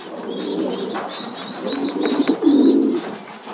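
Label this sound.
pigeon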